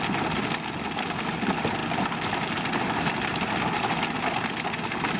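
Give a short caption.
Pole-and-line fishing boat's engine running steadily under a loud, even rush of noise.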